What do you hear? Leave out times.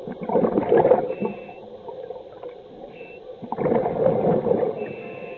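Scuba diver breathing through a regulator underwater.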